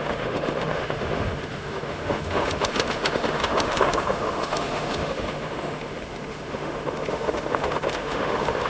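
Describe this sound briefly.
Rungu Electric Juggernaut electric three-wheeled fat-tyre bike riding over a dirt trail: tyre noise with scattered clicks, growing louder as it comes closer.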